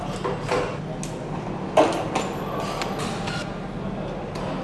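Clinks and knocks of hand tools and metal parts being handled on an AMG V8 engine during assembly, over a steady factory hum. The loudest knock comes about two seconds in.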